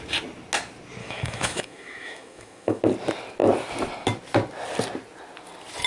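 Irregular knocks, bumps and rubbing from a phone camera being handled and repositioned, with the loudest knock about three and a half seconds in.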